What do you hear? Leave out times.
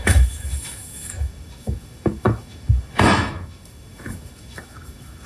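Rubber fork gaiters being pushed and rubbed onto a chrome motorcycle fork tube on a workbench: scattered knocks and rubbing as the tube is handled, a few sharp ones standing out.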